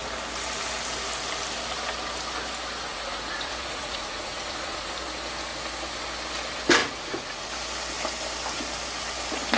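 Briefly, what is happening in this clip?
Hot oil sizzling steadily as tortilla chips fry.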